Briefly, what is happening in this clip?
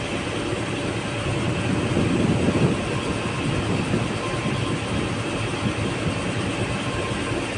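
A boat's engine running steadily, with gusts of wind buffeting the microphone.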